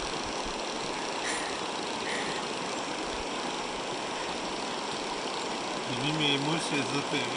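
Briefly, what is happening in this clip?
Steady rush of a shallow river running over a rocky bed.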